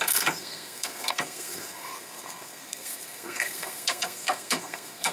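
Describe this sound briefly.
Socket ratchet clicking in short, irregular runs as the nut on a Land Rover Defender's Panhard rod mounting bolt is tightened by hand, with a combination spanner holding the bolt.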